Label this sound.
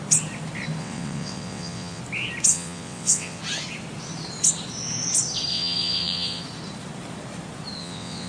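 bird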